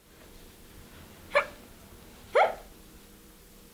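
Two short dog-like yips, a softer one and then a louder one about a second later.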